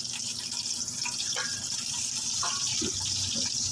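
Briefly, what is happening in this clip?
Carrot strips, raisins and almonds sizzling in hot oil in a frying pan, a steady hiss, with a spatula now and then scraping and tapping the pan.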